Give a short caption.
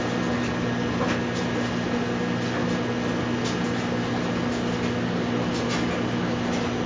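Steady low hum of several even tones, with a few faint clicks scattered through it.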